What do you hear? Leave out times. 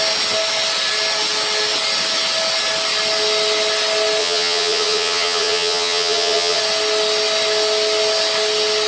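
A DeWalt router on a CNC gantry runs steadily, milling across an MDF spoilerboard, with a vacuum drawing dust through the hose on the brush boot. It makes a constant rushing noise with a steady high whine under it.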